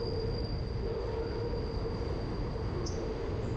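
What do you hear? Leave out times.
Steady heavy rumble of wind and road traffic on a moving bicycle's microphone.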